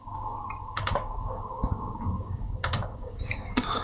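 Computer mouse clicking a few times, faint and sharp: clicks about a second in, near three seconds and again near the end, over quiet room tone.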